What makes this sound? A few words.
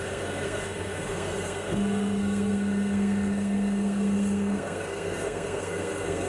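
milling machine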